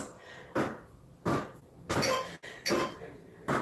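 A person doing a seated ball-around-the-legs core exercise with a netball: short, regular sounds about every three-quarters of a second as the legs switch and the ball is passed round, with quiet gaps between.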